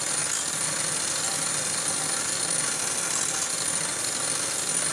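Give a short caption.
A few clicks.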